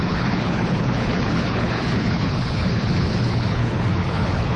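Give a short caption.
Audi A3 Quattro driving fast on a snow-covered ice track: a steady engine drone mixed with tyre and rushing wind noise, heard from a camera mounted outside on the front wing.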